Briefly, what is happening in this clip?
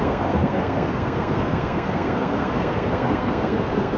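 Mountain stream rushing over rocks in rough, fast rapids: a steady, even rush of water.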